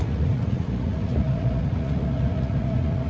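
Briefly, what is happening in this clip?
John Deere X9 combine harvester running steadily in the field, heard from inside its cab: an even low rumble with a thin, steady whine above it.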